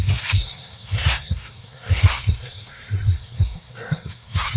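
Footsteps pushing through dry undergrowth and fallen palm fronds, about one heavy step a second, each with a short crackle of brush. A steady high insect drone runs underneath.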